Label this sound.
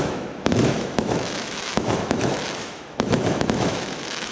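fireworks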